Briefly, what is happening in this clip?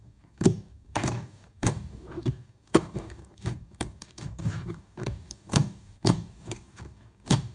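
A knife cutting through a crumbly green soap block with soft crackles and scrapes.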